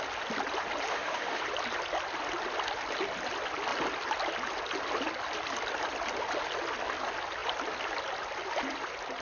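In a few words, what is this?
stream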